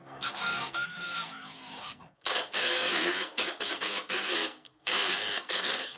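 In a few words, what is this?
electric drill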